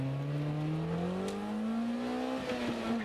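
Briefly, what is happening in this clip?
Toyota Corolla's swapped-in 3S-GE BEAMS four-cylinder engine pulling hard through the gears, heard from inside the cabin.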